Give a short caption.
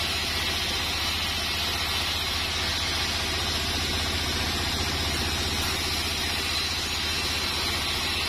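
Sawmill bandsaw running steadily, its blade ripping sengon planks into 3x5 strips, over a constant low hum from the machine.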